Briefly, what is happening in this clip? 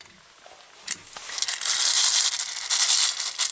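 Rustling of a fabric pouch and small clinks as camp gear is unpacked on a metal tailgate table.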